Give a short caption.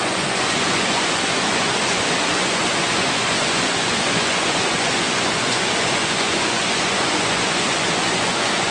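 Heavy rain pouring into a kitchen.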